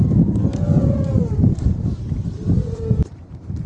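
Wind buffeting the microphone, with the faint whine of a small Eachine Blade FPV quadcopter's motors rising and falling in pitch twice as it flies. The rumble drops away near the end.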